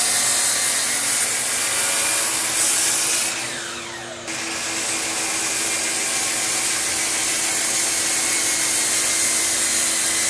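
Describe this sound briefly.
DeWalt 12-inch sliding miter saw running and crosscutting a 2x8 board, over the steady hiss of a shop vac drawing on its dust port.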